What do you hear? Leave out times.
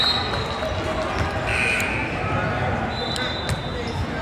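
Basketball bouncing and sneakers squeaking in short bursts on a hardwood gym floor during a game, under steady spectator chatter in a large hall.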